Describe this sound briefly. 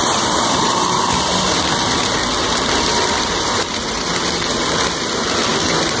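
HO scale model trains rolling past close by: a steady rumble of wheels on the track and the locomotive motors, swelling a little as cars go by.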